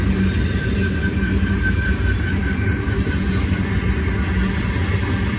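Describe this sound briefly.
BNSF double-stack intermodal container train rolling past: a steady rumble of steel wheels on rail with faint clicking.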